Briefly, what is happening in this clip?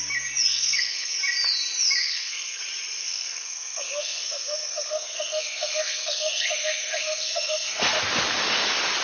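Nature-sound background track: birds chirping and a cricket chirping in quick pulses.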